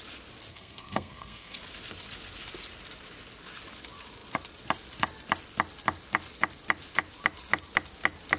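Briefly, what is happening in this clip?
Salmon sizzling in a frying pan on a gas burner, a steady hiss.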